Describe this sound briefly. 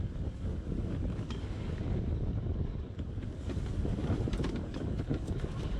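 Husqvarna TE300 two-stroke enduro bike running off-road, heard mostly as heavy wind buffeting on the microphone.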